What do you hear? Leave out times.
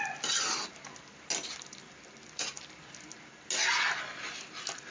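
A metal ladle stirring and scraping through a wok of eggplant and minced pork as the sauce thickens with cornstarch, with sharp knocks of the ladle against the pan and a light sizzle.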